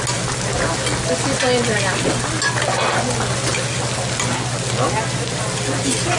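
Cornmeal johnny cakes frying on a greased flat-top griddle, giving a steady sizzle. A few sharp clicks of a wooden spatula against the griddle are heard about once every two seconds.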